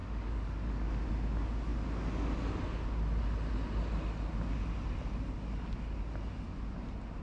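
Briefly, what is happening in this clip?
Outdoor wind rumbling on the microphone.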